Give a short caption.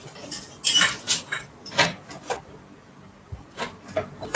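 Irregular clicks, knocks and clatter from a Singer sewing machine and its parts being handled during repair.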